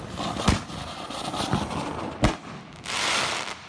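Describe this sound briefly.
Ground-level consumer fireworks going off: fountains hissing and crackling in swells, with several sharp bangs scattered through.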